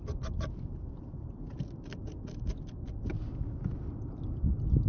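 Knife clicking and scraping against a fibreglass boat deck while cutting fish bait: a quick run of sharp clicks in the first few seconds, over a low rumble that swells near the end.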